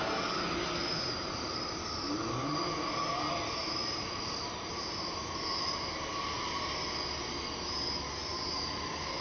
Meramec Greenway Trail, Kirkwood, Missouri, USA - Parking Lot Racing
Evening recording of what sounds like auto racing in a parking lot on the other side of the Meramec River captured at the river bank just off the Meramec Greenway Trail.
Missouri, United States of America, 16 September 2020, ~19:00